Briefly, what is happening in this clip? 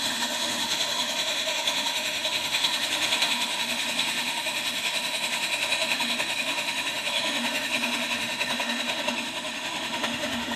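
Gouge cutting into a spinning walnut-and-cherry bowl blank on a wood lathe: a steady cutting noise of wood being sheared away over the lathe's hum.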